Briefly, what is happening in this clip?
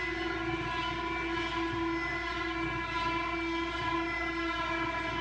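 A sustained drone of several steady tones held together like a chord.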